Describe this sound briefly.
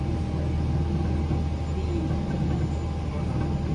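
Interior sound of a 2007 New Flyer C40LF city bus with its Cummins C Gas Plus natural-gas engine running as the bus drives, giving a steady low drone with a faint steady whine.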